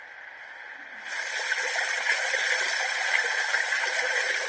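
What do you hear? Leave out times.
A thick stream of water pouring and splashing over fresh green onions in a wicker basket as hands rinse them.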